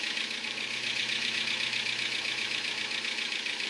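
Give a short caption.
Renault Clio 1.2 Energy four-cylinder engine, run with no oil and no coolant and already knocking, running steadily.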